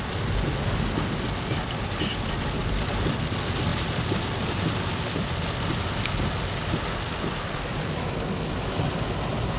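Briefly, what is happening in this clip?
Heavy rain drumming on a car's roof and windscreen, heard from inside the car, over a steady low rumble.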